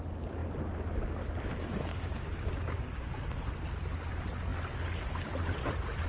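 Wind buffeting the microphone as a steady low rumble, over small waves washing against the shoreline rocks.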